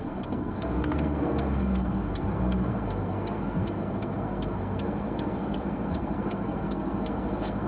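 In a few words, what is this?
bus engine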